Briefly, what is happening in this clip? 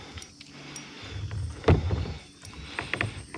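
Irregular knocks and bumps on a kayak, with scattered sharp clicks, while an angler handles a freshly hooked smallmouth bass.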